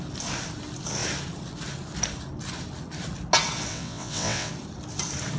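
Dry, crisp fried snack mix of peanuts, cashews, fried dal and sev stirred and tossed by hand and spoon in a stainless-steel bowl: a rustling rattle that swells in irregular surges with each stir, with one sharper knock a little over halfway through.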